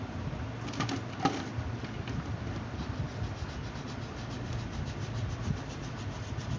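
Felt-tip sketch pen rubbing over a plastic bottle in quick short strokes as a design is drawn, after a couple of sharp clicks about one to one and a half seconds in as the pen is handled.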